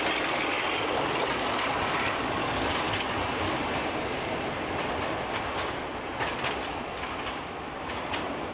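Diesel-hauled passenger train running away down the line: a steady rumble with the wheels clicking over rail joints, fading gradually as it recedes.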